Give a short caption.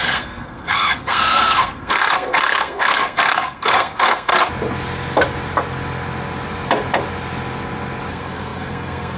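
Power drill driving a screw into the wooden pergola brace in a run of trigger pulls, the first ones longer and the last ones short and quick.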